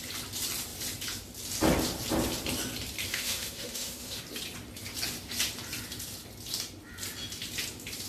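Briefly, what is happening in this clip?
Water running from a garden hose and splashing onto a wet dog and the tiled floor, a steady fluctuating hiss.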